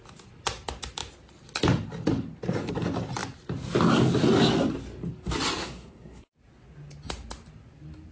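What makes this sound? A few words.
plastic bag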